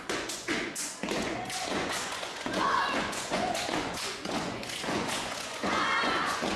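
A step team stomping and clapping in unison: a quick, rhythmic run of sharp foot stomps and hand claps, several a second.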